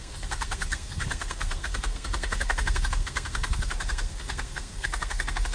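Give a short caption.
Felting needle stabbing wool into a dense foam mat: rapid runs of small clicks in several spells, with short pauses between them.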